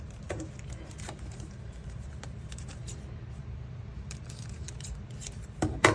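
Scissors snipping open a clear plastic packet and a thin metal cutting die clicking as it is handled: scattered light clicks, with the sharpest ones about five and a half seconds in.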